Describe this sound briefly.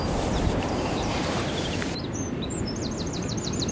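Wind rumbling and hissing on the microphone.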